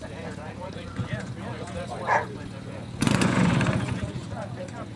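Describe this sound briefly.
Indistinct voices talking.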